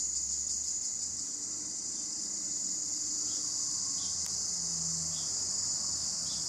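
Steady, high-pitched trilling of insects, unbroken, with one faint click about halfway through.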